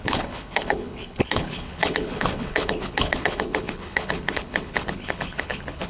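Hand-tool work on a tractor loader's hydraulic control valve: a run of sharp clicks, a few at first, then quickening to several a second and growing fainter toward the end.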